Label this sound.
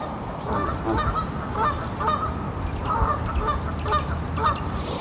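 goose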